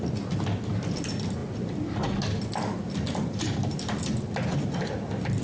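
A small dog climbing a lattice baby gate: irregular clicks, knocks and rattles of its claws and paws scrabbling on the gate's mesh.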